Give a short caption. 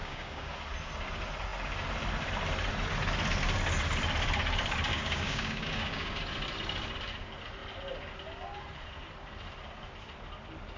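A train passing.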